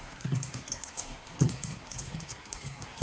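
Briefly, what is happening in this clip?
Fast, continuous touch-typing on a Logitech MX Keys wireless keyboard.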